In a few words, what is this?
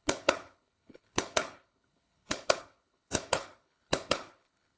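background punch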